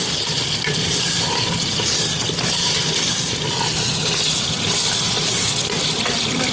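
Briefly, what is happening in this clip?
Masala frying in hot oil in an aluminium pressure cooker, sizzling as it is stirred and scraped with a plastic spatula.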